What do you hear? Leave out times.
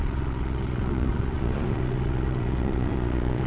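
Honda Super Cub C125's air-cooled single-cylinder engine running on the road.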